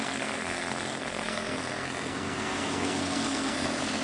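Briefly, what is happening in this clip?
Small single-cylinder engines of quarter midget race cars buzzing steadily as the cars lap the oval together.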